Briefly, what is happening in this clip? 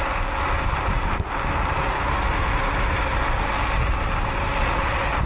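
Steady wind rush and road noise from an electric scooter riding at speed, with heavy low wind rumble on the microphone.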